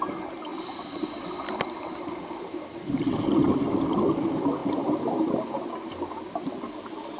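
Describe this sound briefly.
Underwater scuba breathing.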